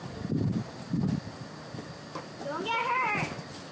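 A child's drawn-out, wavering high-pitched cry lasting under a second, about three seconds in, preceded by two short dull thumps.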